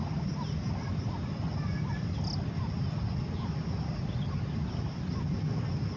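Waterside ambience: a steady high insect drone with many short, faint bird chirps scattered through it, over a low steady rumble.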